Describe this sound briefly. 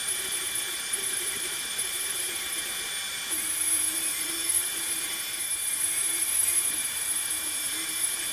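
Laguna Swift CNC router cutting half-inch Baltic birch plywood with a quarter-inch compression bit: a steady high spindle whine over the rush of the running vacuum hold-down and dust collector, the level swelling and dipping as the bit works through the sheet.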